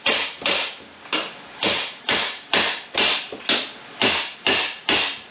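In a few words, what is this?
hammer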